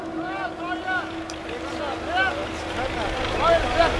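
Steady low engine drone from a small tractor pulling a trailer across a dirt field, with distant shouted calls from the crowd and a low wind rumble.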